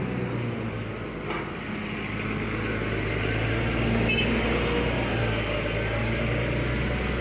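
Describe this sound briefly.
Forklift engine running while the truck carries a heavy lathe on its forks, its speed rising and falling as it manoeuvres.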